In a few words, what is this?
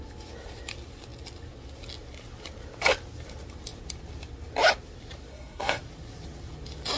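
zipper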